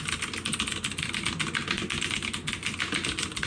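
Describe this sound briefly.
Fast typing on a Havit HV-KB366L mechanical gaming keyboard: a dense, uneven stream of key clicks.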